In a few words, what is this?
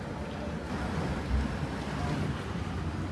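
traffic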